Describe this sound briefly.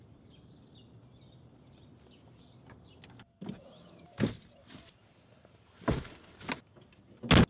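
Bags being dropped and shifted into a car's trunk: a string of thuds and scuffles on the trunk floor.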